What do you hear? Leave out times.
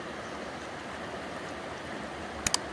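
Steady rushing of a fast Pyrenean mountain river.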